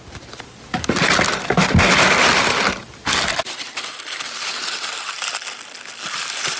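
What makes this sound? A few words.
tissue paper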